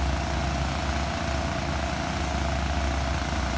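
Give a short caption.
A crane's engine running steadily at an unchanging speed, a constant low drone.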